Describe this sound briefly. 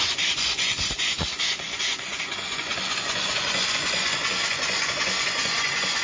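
Small mill steam engine with a 3-inch bore and 4-inch stroke, running slowly with its cylinder blowdown valves open: steam hisses and puffs out of the drain valves in a steady rhythm. The open drains blow condensed water out of the cylinder.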